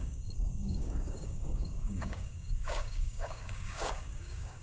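Insects chirping steadily in the background, with a low rumble underneath and two short knocks about three and four seconds in.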